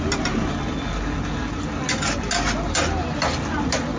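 A metal spatula stirs and mashes thick pav bhaji on a large flat griddle (tawa). It scrapes and taps against the pan in a run of sharp strokes, most of them in the second half.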